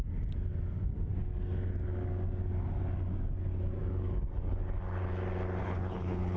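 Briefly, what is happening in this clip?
Single-engine high-wing light airplane's piston engine and propeller at takeoff power as it lifts off and climbs past.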